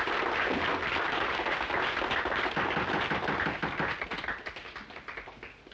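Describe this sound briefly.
Audience applauding.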